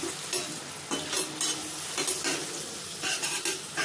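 Vegetables and sauces sizzling in a metal kadai while a steel spatula stirs them, scraping and knocking against the pan in about a dozen irregular strokes over a steady frying hiss.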